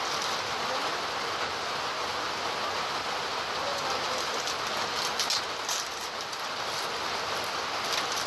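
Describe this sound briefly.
Steady rain hissing, with a few short crinkles of a plastic fish bag being handled.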